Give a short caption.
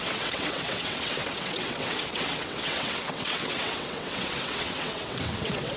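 Footsteps crunching and rustling through dry fallen leaves and brushy undergrowth.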